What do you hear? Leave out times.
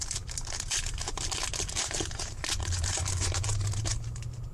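A trading card pack wrapper being torn open and crinkled by hand.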